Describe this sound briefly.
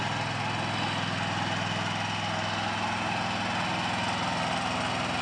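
Engine of a walk-behind mini power tiller running steadily under load as its rotavator blades churn soil.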